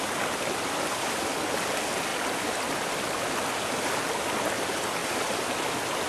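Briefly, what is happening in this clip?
Steady rush of running water with no other events.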